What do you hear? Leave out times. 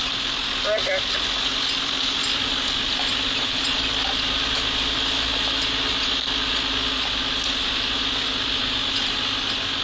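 Off-road vehicle driving along a rough dirt bush trail: a steady engine drone with a constant hum, and scattered light clicks and rattles from the vehicle and the track.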